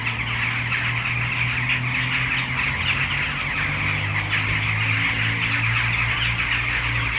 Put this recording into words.
A tree full of jackdaws in the city center of Brno.